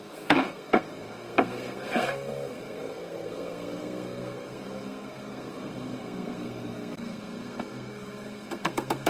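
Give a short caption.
Sharp wooden knocks and taps as pine boards are fitted together on dowels and clamped.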